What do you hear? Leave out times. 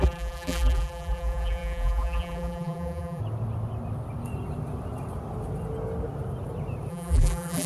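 A body falling onto dry leaves.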